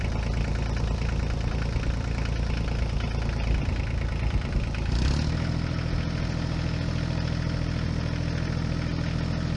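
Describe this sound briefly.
A motor running steadily with a low hum.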